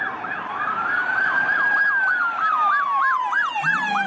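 Police car siren: a fast yelp sweeping up and down about three to four times a second, over a slower wailing tone that rises and then falls. A low steady tone comes in near the end.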